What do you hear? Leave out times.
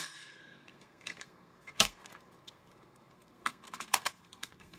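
Sharp plastic clicks and clacks of a toy rifle being handled, its magazine out and both pieces set down. The loudest clack.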